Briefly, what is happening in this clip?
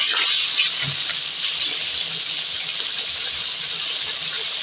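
Chicken and cauliflower curry sizzling steadily in a karahi as its gravy is fried down (bhunai).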